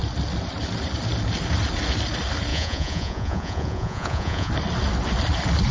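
Wind buffeting the microphone in a steady low rumble, with the hiss of a Riese & Müller Load 75 cargo bike's tyres rolling through wet slush.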